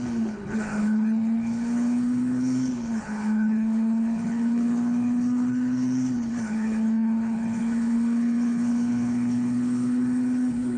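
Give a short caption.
Peugeot 306 Group A rally car's engine heard from inside the cockpit under hard acceleration, the revs climbing, dropping sharply and climbing again over and over through gear changes and corners.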